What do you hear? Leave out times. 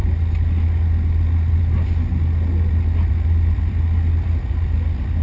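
Steady low rumble of a double-decker tour bus under way, heard from its upper deck, with engine drone and road noise and a few short knocks.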